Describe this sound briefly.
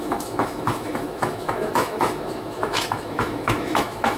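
A fork pricking thin rolled-out cracker dough on baking paper.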